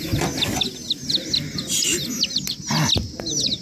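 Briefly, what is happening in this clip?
Domestic chicks peeping.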